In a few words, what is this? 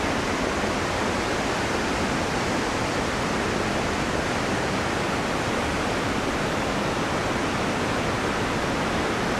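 waterfall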